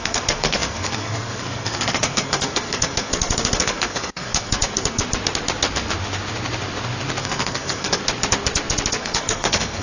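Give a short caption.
Recorded calls of a black house bat (검은집박쥐).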